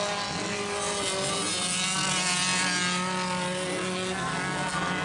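Autocross race cars' engines running hard on a dirt track, a steady engine note with several pitch lines that shift only slightly.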